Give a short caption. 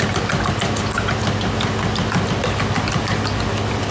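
Wire balloon whisk beating raw eggs in a bowl: quick, irregular clicking and tapping of the wires against the bowl.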